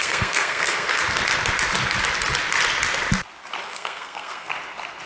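Audience applauding. The clapping drops abruptly to a quieter level about three seconds in, then cuts off just before the end.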